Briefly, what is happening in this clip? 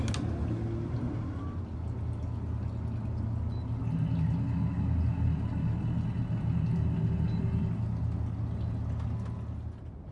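Mercury 300 hp Verado 4.6-litre V8 outboard engines starting and idling at about 620 rpm, a steady low hum.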